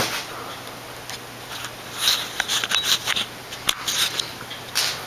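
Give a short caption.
Handling noise from a handheld camera: scattered short rustles and a few sharp clicks.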